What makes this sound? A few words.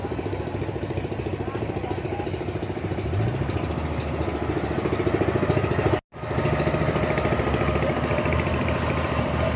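combine harvester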